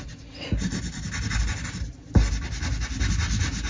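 Graphite pencil scratching faintly across paper in short, quick strokes as palm fronds are sketched, stopping briefly about two seconds in.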